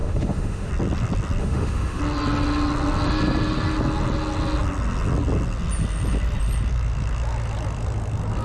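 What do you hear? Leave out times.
Wind rushing over the microphone of a moving bicycle, with motor vehicles passing.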